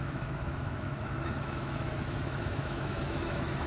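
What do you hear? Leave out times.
Fire engine's diesel engine running as the truck pulls out.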